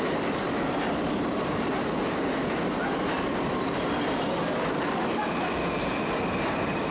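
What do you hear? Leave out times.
New York City subway train running through an underground station, a steady loud rumble of steel wheels on rail.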